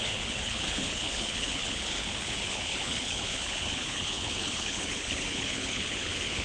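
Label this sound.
flowing water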